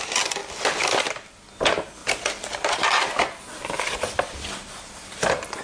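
Cardboard box and clear plastic blister tray being handled while the box is opened and the tray slid out and set down: irregular rustling, scraping and sharp clicks of cardboard and plastic.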